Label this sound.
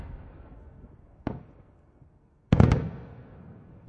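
fireworks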